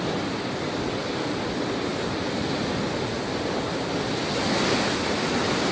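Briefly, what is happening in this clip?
Heavy storm surf breaking against a pier: a continuous rush of crashing waves.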